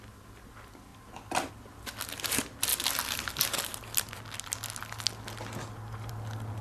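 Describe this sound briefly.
Paper food wrappers and a small sauce packet crinkling and tearing in the hands, with bites into a fried sandwich.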